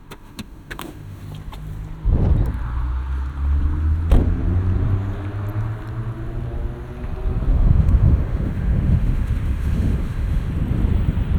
Soundscapes > Urban
AMBRest Waffle House Friday Morning, line cook, patrons talking, waitress, food prep QCF Cincinnati Ohio iPhone SE2 with Senheisser Ambeo
My wife's water broke and she wanted waffles before we headed to the hospital ... so I took a microphone with me. Ambiance of a Waffle House on a Friday morning, 08.23.2021